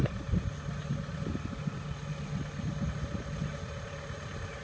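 Engine of a large farm machine running steadily as it moves off along a dirt track, a low even hum. A couple of low thumps sound right at the start.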